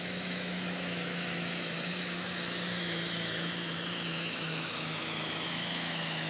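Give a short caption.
Pro Stock pulling tractor's turbocharged diesel engine running flat out under load while pulling the sled.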